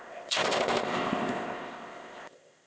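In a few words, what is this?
machine gun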